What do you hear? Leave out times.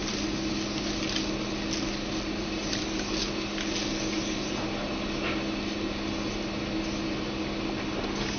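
Aerosol spray paint cans hissing in repeated bursts as graffiti is sprayed, over a steady low hum.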